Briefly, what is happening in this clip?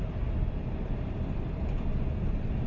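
Steady low rumble of engine and runway noise inside a KC-10 Extender's cockpit as the tanker rolls out after landing.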